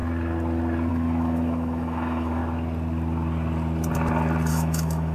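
A steady motor drone with a low hum. A few light rustles and clicks come about four to five seconds in.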